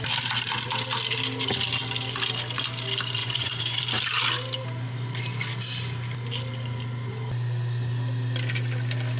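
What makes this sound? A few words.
pouring liquid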